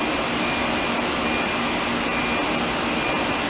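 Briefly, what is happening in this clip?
Electric S-Bahn train pulling out of the station: a steady running noise with a faint low hum and a high whine that come and go.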